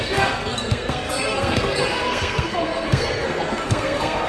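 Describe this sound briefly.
Voices of players and spectators calling out over a basketball bouncing on a hardwood court, with many short knocks, all echoing in a large gym.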